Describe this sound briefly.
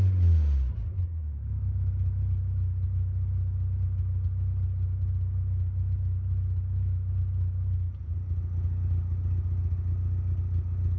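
A few light clicks of switches being flipped.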